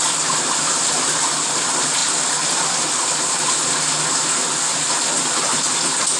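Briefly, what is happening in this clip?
Bathtub filling from the tap: a steady rush of running water, with a few light clicks and taps over it.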